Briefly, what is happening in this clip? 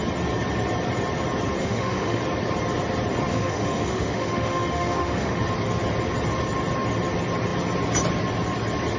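Hydraulic metal-chip briquetting press running: a loud, steady hum and whine from its pump unit.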